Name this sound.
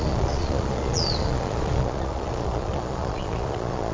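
bird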